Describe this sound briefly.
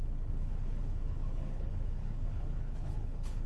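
Car engine idling while the car is stopped, heard from inside the cabin as a steady low rumble, with a few short clicks.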